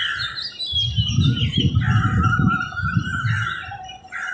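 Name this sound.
birds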